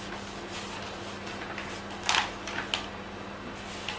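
A sheet of A4 paper rustling as it is handled over the 3D printer's bed, with two short rustles about two seconds in, over a steady low hum.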